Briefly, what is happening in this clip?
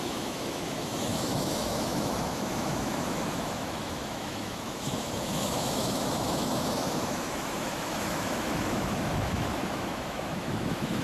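Small waves breaking and washing up onto a sandy beach, a steady surf hiss that swells and fades as each wave runs in, with wind buffeting the microphone.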